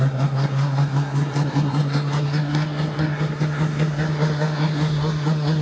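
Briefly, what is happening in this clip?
Competition pulling tractor's engine running hard under load.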